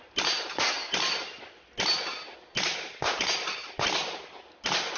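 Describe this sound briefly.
Semi-automatic pistol fire during a practical-shooting stage run: dozens of quick shots in strings of two to four.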